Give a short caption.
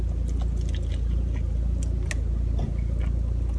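Close-up chewing and faint mouth clicks of a man eating a Double Down, two fried chicken fillets with bacon and cheese. Behind it is a steady low hum inside a car cabin.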